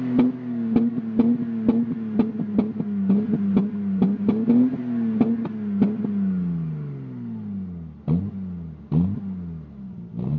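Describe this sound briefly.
BMW E30 320i's straight-six engine through a Supersport aftermarket exhaust, revved while standing.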